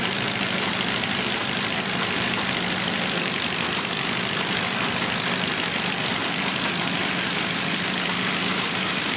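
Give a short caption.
1931 Gleaner combine running while threshing, its Ford Model A four-cylinder engine and threshing machinery making a steady mechanical din with a constant low hum under an even hiss.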